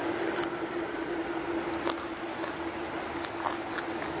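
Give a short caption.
Close-miked eating: wet squishing and chewing as rice and chicken curry are eaten by hand, with scattered small sharp clicks. A steady hum runs underneath.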